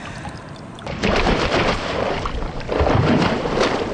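Water splashing as a hooked rohu thrashes in a landing net at the surface. Quieter lapping at first, then loud splashing that starts suddenly about a second in and comes in irregular surges.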